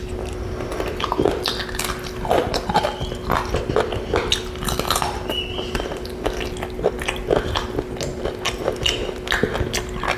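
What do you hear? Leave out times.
Close-miked eating.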